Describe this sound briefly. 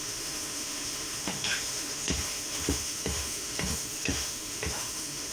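Ground pork frying in a nonstick pan, sizzling softly while wooden spatulas stir and scrape it with frequent light knocks against the pan; the sizzle slowly dies down.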